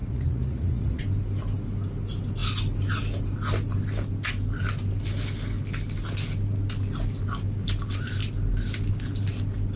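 A person chewing crisp apple, with many short crunches in quick succession, thickest in the middle, over a steady low hum.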